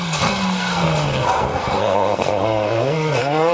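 Rally car engine passing close, its pitch dropping as it brakes and changes down for a corner, then rising again as it accelerates out near the end.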